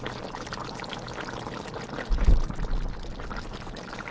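Pot of curry simmering with a steady fine bubbling. About two seconds in there is a louder low rumbling bump lasting about a second.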